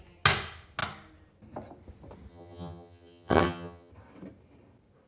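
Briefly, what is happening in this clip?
Scattered knocks and clacks from work on a kitchen base unit: its adjustable legs being turned and a spirit level set down and moved on its top. The knocks come singly with quiet gaps.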